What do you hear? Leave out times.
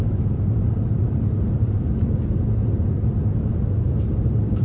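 Cabin noise inside an Airbus A350-900 airliner on approach: a steady low rumble of engines and rushing air, with no change in level.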